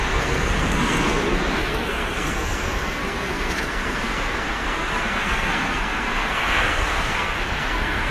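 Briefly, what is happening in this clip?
Jet engines of an Airbus A330-300, Rolls-Royce Trent 700s, running at low taxi power, a steady noisy rush with a strong low rumble, with wind buffeting the microphone.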